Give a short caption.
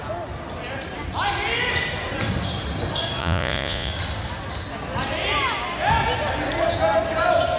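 A basketball being dribbled and bounced on a hardwood gym floor during play, the bounces echoing in the large gym, amid players' and spectators' voices.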